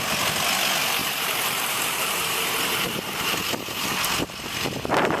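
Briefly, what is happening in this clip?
Box ambulance's engine running as it drives slowly past close by, mixed with road and traffic noise, with no siren.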